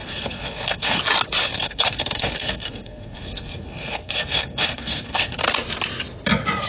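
Scissors snipping through card, a run of short, irregular cuts with a brief pause about halfway through.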